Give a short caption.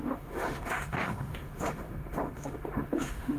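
Pages of a thick Weekly Shōnen Jump manga magazine being leafed through: faint, irregular paper rustles and flicks.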